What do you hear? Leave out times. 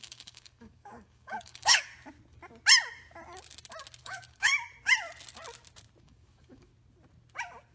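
Three-week-old Samoyed puppy yipping: about five short, high calls, each dropping in pitch, with rapid raspy buzzing between them.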